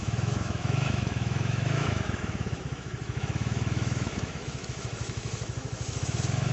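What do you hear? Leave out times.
Motorcycle engine running while being ridden.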